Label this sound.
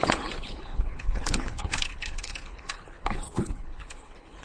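bird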